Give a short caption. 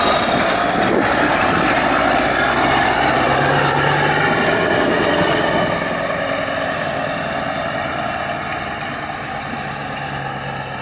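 Scania 143 lorry's V8 diesel engine running loud and steady close by.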